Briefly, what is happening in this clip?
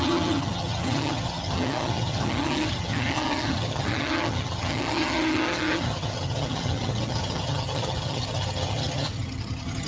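Small-block Chevy V8 of a mega mud truck running hard.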